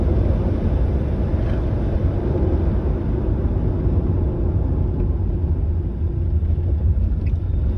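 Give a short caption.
A vehicle driving along a road: a steady, loud low rumble of engine and road noise.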